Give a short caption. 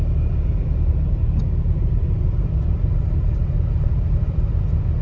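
Semi truck's diesel engine idling, a steady low rumble heard inside the cab. Over it come a few light clicks and scrapes of a spoon scooping seeds out of a halved butternut squash.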